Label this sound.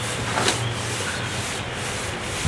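cloth rubbing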